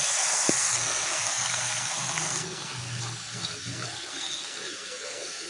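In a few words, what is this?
frying oil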